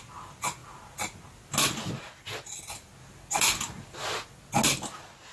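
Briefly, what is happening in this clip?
Irregular sharp clicks and taps with soft rustling in between: hands working eco-leather and foam pieces on a workbench.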